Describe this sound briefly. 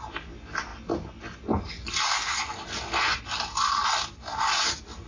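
Ice being bitten and chewed: a continuous run of sharp, irregular crunches as pieces of frozen ice crack between the teeth, coming in louder clusters with short lulls of softer chewing between them.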